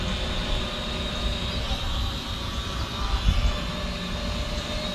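Syma X500 quadcopter drone hovering, its propellers giving a steady whine, with a low rumble underneath.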